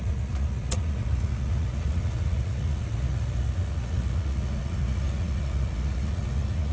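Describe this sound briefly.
1981 Chevrolet C10 pickup's engine idling low, heard from inside the cab shortly after a cold start, with no fast idle.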